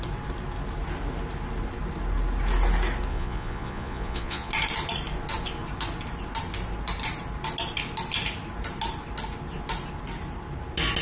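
A metal spoon clinking and scraping inside a glass tea glass, getting the last of the liquid cream out into a saucepan. It makes many quick, uneven taps starting about four seconds in, with a louder clatter near the end.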